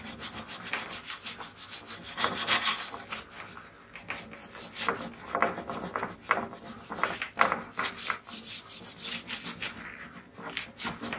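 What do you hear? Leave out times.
Cloth rubbed over a carved wooden table frame by a gloved hand, wiping on a wet finish.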